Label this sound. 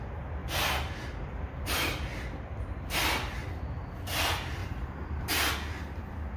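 breathing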